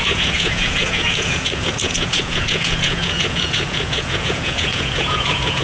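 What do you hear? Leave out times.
Guinea pig chewing fresh grass: a fast, continuous run of small crisp crunching clicks.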